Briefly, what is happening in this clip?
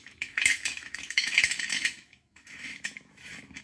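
Slate pencils clattering against each other and the plate as a handful is stirred, lifted and let fall.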